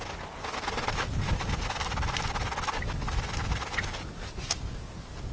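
Stones being handled among the rocks of a pond edge: faint scraping and scattered small clicks of rock on rock, over a low rumble.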